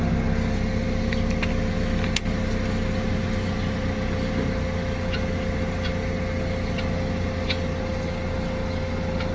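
A steady machine hum like an idling engine runs throughout. Over it come a few light clicks and scrapes as a long metal rod is pushed along the concrete under the car.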